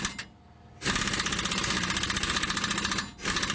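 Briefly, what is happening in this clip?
Pneumatic impact wrench hammering on a rusty shock-absorber mounting nut with damaged threads.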